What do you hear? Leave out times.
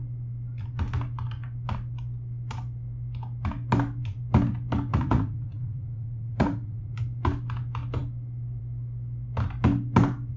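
Typing on a computer keyboard: irregular runs of keystrokes with short pauses between words, over a steady low hum.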